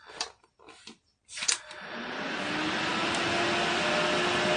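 Sensor-activated electric nail polish fan dryer (Makartt ZC-044) starting up after a couple of light clicks about one and a half seconds in. Its fan spins up into a steady rushing blow with a faint rising hum, then holds steady.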